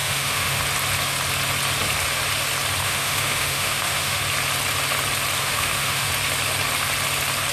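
Meat and chicken-gizzard adobo sizzling steadily in a pot on a gas burner as it cooks down dry, a constant crackling hiss. A low steady hum runs underneath.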